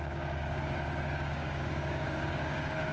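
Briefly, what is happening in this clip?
Caterpillar excavator's diesel engine running steadily as it digs, with a steady whine over the engine note.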